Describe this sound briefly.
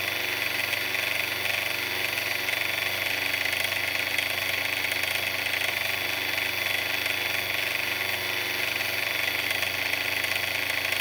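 A big mixer running steadily with an even, unchanging mechanical drone.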